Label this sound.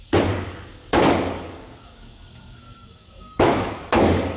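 rifle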